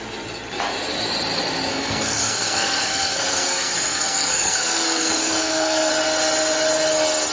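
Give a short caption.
Steady, harsh rasping noise like a tool sawing or grinding.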